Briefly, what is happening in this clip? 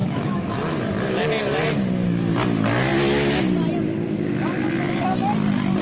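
Racing dirt-bike engines revving up and down as motorcycles ride round a motocross track, with voices over them.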